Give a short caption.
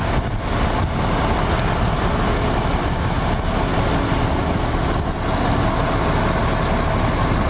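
Fire engines running their pumps to feed the hose lines: a steady mechanical drone with faint high whining tones.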